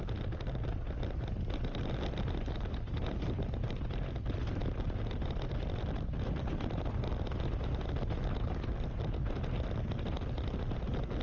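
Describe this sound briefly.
Wind buffeting an action camera's microphone on a mountain bike descending a dirt trail, with the tyres rolling over dry leaves, dirt and stones and a constant run of small knocks and rattles from the bike.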